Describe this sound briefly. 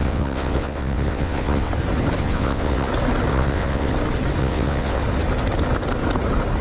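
Steady rumble of a mountain bike ride on a dirt track, heard from a camera on the rider: wind buffeting the microphone over the tyres and rattles of the bike, with a few faint clicks.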